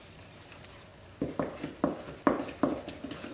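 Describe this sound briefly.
Wooden spoon stirring flour into a yeast batter in a mixing bowl.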